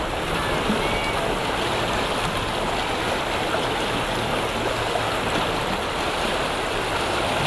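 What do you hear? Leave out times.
Steady rush of river rapids: fast spring-flood whitewater churning through standing waves.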